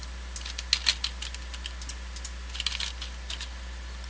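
Computer keyboard keystrokes: a few scattered key presses in small clusters, over a low steady hum.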